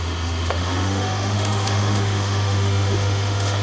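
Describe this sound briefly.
A boat engine running steadily at low speed.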